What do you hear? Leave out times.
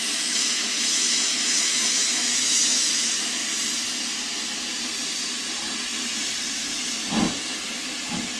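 Metropolitan Railway steam tank locomotive No. 1 coming slowly into the platform.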